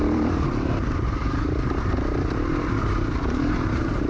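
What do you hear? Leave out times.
Off-road enduro motorcycle engine revving up and down over and over as it is ridden along a dirt trail, over a steady rushing noise.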